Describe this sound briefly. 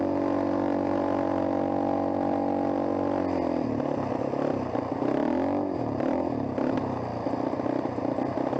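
Quad (ATV) engine running under way on a rough sandy track. The engine note holds steady, drops and picks up again several times as the throttle is eased and opened.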